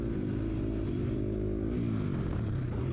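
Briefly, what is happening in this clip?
KTM SX-F 250 dirt bike's single-cylinder four-stroke engine being ridden hard, its pitch rising and falling as the rider works the throttle.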